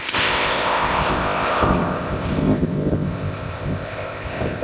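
Airbus A319 twin jet engines running loud: a broad, even roar with rumble underneath, jumping up suddenly just after the start and swelling about two seconds in.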